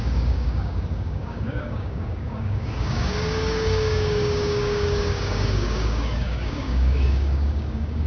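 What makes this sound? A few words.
motor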